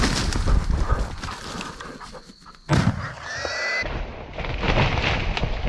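Footsteps and rustling through grass, with a single very loud, sharp gunshot about three seconds in, followed by a short high-pitched cry.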